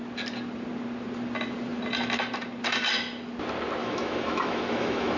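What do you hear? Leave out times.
Steel bolts, nuts and shims clinking and clicking against each other and the steel bearing housing as they are handled: several short metal clinks, irregular.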